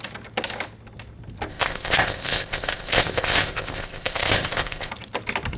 Sound effects > Objects / House appliances
PORTA - DOOR - FORTE - HARD - HINGE - DOBRADICA - CHAVE - KEY - TRINCO - BATIDA - HIT - IMPACT - 3
porta - door - forte - hard - hinge - dobradiça - chave - key - trinco - batida - hit - impact
door, close, lock